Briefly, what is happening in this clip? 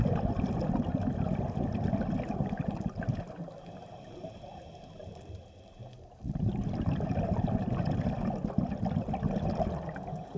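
Scuba breathing heard underwater.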